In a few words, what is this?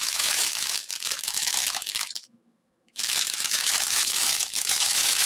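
plastic bag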